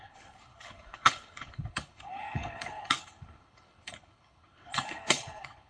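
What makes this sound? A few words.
sheep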